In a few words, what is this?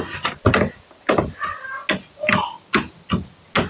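slime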